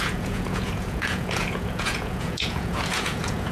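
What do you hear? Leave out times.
Eating sounds: a fork breaking into a chicken pot pie's flaky crust in its foil tin, giving a handful of soft, scattered clicks and crunches, with chewing.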